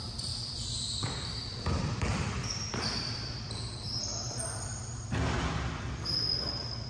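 Basketball bouncing on a court, a few sharp thuds spread out, with short high squeaks throughout and faint voices in the background.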